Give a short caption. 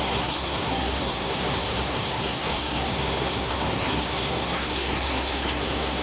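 Dry bean harvester running steadily, a continuous even machine noise with a low hum as the cut bean plants are carried through its pickup.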